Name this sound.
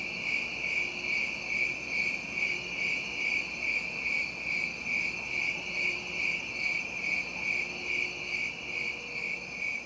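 cricket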